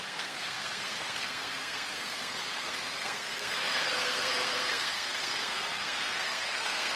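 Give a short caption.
A metal spatula scraping and knocking against a large metal wok as food is stir-fried.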